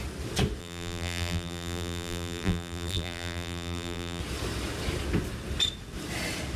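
A person doing burpees on a tiled floor: several sharp thuds and slaps a few seconds apart as hands and trainers land, with a few heavy breaths, over a steady low rumble.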